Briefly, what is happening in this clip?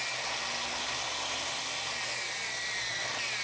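Bosch GWS 6-115 angle grinder running with a sanding disc, a wooden knife handle pressed against it. Its motor whine sags and recovers several times over a steady sanding hiss.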